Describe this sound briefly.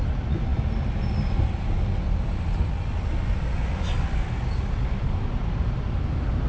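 Road traffic on a city bus corridor, with cars passing.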